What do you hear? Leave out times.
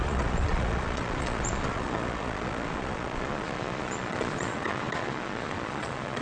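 Pileated woodpecker chiselling into a tree trunk to dig out a cavity: faint, irregular single knocks.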